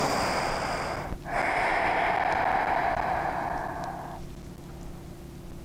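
A woman breathing out audibly as she rests after lowering out of a yoga back bend: a short breath, then a long exhale of about three seconds that stops about halfway through. Faint room tone follows.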